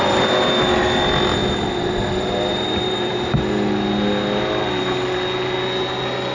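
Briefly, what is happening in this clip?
Radio-controlled scale model helicopters in flight: the steady drone of engine and rotors, with a thin high whine over it and a pitch that slides up and down as they pass.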